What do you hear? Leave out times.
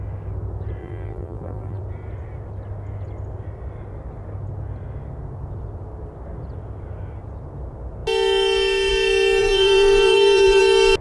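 Two long held blasts of a two-note horn.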